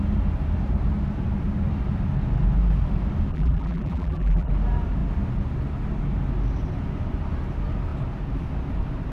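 A steady low background rumble, even throughout, with no distinct knocks or clicks.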